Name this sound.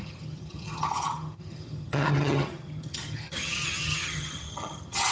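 milk frother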